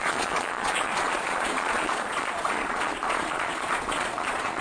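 An audience applauding: many overlapping hand claps.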